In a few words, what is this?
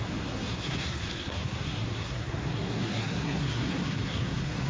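outdoor ambience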